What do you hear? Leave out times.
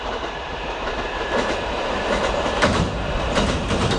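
JR Kyushu 787 series electric express train crossing a steel girder bridge.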